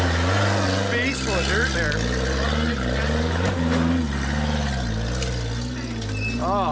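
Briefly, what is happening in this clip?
Rock buggy engine pulling at low, steady revs on a steep climb.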